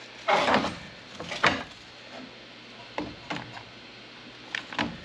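A hand tubing cutter working on a copper refrigerant line: a series of short, irregular metallic clicks and scrapes as it is turned and handled on the pipe.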